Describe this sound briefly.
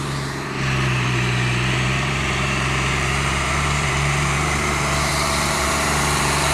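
Al-Ghazi 65 HP tractor's diesel engine pulling a trolley heavily loaded with sugarcane through mud, working under load.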